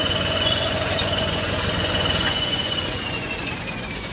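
Tractor diesel engine idling steadily, with a thin high whine that slowly drops in pitch near the end and a single sharp click about a second in.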